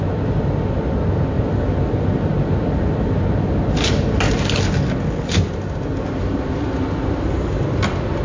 A heavy-duty studio door opening and closing from a loud, ambient hallway.